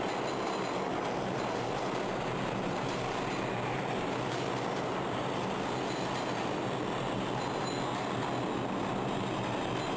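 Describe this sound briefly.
R142 subway train pulling into the station: a loud, steady noise of steel wheels running on the rails, with a low, even hum underneath.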